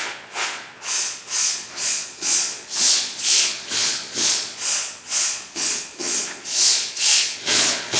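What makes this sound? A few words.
hissing breaths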